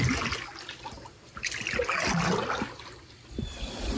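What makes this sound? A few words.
canoe paddle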